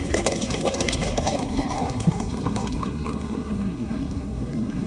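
Boiling water poured from a kettle into a quart glass jar of dried oat straw, a steady stream filling the jar toward the top.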